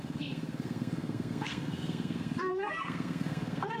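A small engine running steadily with a fast, even putter, with a person's voice calling out over it about three seconds in.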